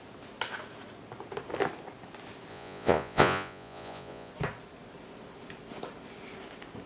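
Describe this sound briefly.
Recipe binders being handled: pages flipping and covers rustling.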